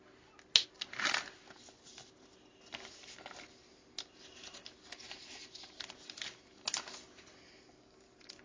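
Paper envelope crinkling and rustling as hands open it, with scattered clicks and short scrapes of trading cards being handled. The sharpest clicks come a little over half a second in.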